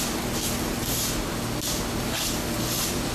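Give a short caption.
Hands rubbing oil into a flour mix in a bowl.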